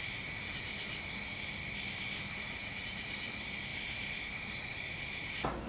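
Crickets chirping in a continuous high-pitched chorus at night, cutting off suddenly near the end.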